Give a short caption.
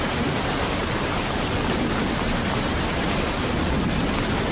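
Steady rain falling on a corrugated roof and leaves.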